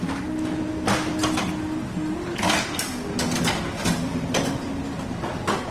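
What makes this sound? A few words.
handling clicks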